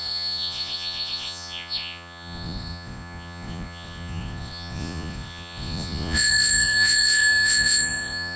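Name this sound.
bicycle bell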